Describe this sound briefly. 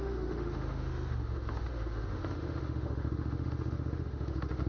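Honda NC700's parallel-twin engine running at a low, fairly even speed as the motorcycle rides a rough gravel track, its pitch drifting gently up and down. Loose stones crunch and clatter under the tyres throughout.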